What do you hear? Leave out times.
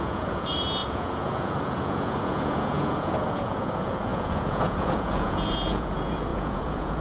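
Busy road traffic heard from inside a moving vehicle: a steady rumble of engines, tyres and wind.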